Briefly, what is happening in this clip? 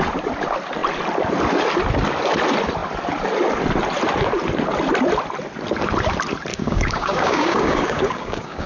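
Wading through a shallow creek.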